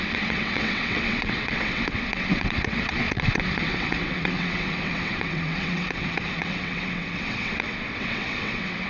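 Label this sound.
jet ski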